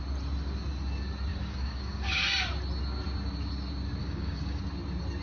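A single short bird call about halfway through, over a steady low hum and a constant high, thin tone.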